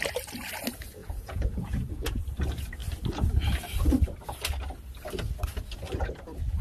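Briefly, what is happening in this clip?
Wind buffeting the microphone and water lapping at a small open fishing boat, with a few sharp knocks as a longline is hauled in by hand.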